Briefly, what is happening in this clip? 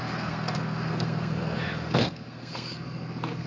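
A 2000 Dodge Ram 2500's Cummins 24-valve turbo diesel running steadily.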